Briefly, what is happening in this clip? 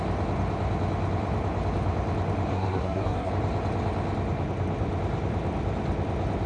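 Steady drone of a vehicle driving along a highway, heard from inside.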